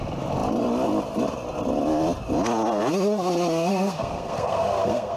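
Dirt bike engine of the 250 class revving hard under throttle, its pitch climbing about halfway through, holding for about a second, then dropping off and climbing again near the end, with a low rumble of wind and ground noise.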